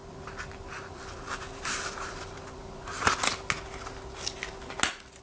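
Handling noise from a nylon knife holster worked in the hands: fabric rubbing and rustling with a few small sharp clicks, the clearest about three and five seconds in, over a faint steady hum.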